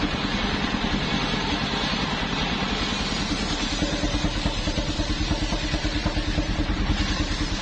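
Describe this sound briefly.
Engine of a home-built mobile circular sawmill running steadily, driving its large circular blade.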